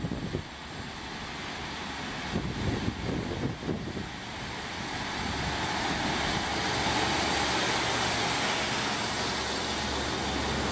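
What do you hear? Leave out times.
Class 150 diesel multiple unit passing close by along the platform.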